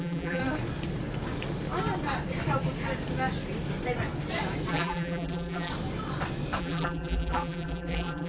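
Steady low rumble of a class 171 Turbostar diesel multiple unit running at speed, heard from inside the carriage, with indistinct voices talking over it.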